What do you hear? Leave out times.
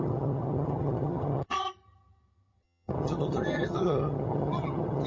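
Steady wind and engine noise of motorcycles riding at speed on an expressway.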